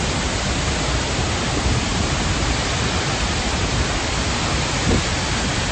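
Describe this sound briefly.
Texolo waterfall's heavy torrent crashing into its plunge pool: a loud, steady rush of falling water.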